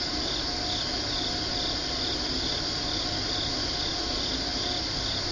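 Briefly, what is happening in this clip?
A steady chorus of insects chirping outdoors.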